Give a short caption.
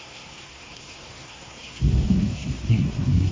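Steady rain falling.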